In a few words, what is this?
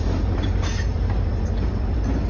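diesel locomotive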